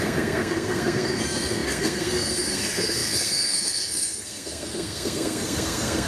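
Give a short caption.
Freight train of tank cars rolling past at speed.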